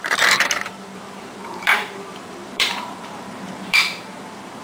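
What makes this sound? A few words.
Lego bricks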